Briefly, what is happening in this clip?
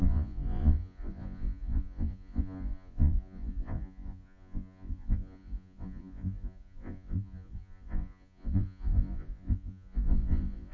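Water splashing and slapping against the wooden hull of a wa'apa outrigger sailing canoe moving through choppy sea, with irregular sharp surges as it meets the waves over a steady low rumble.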